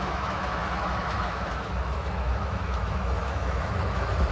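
Model train running along the track: an electric locomotive pulling a string of tank wagons, giving a steady rolling rumble of wheels on rail with faint clicking.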